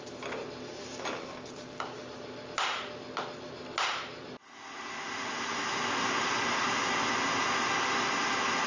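A soft-faced hammer tapping a few times on a part clamped in a shaper vise, seating it down against the parallel. After a cut, a metal shaper's electric motor starts, comes up to speed over about a second and then runs steadily.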